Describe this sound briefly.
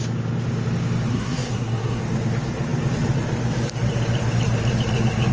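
1980 Ford F-150 pickup's 400M V8 running through 2½-inch dual exhausts with Thrush welded mufflers, a deep, steady engine note that grows louder as the truck drives up and passes close by.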